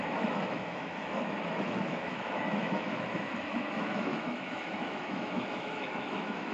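Drum polishing machine running, with parts and finishing media tumbling inside the rotating barrel in a steady, continuous clatter.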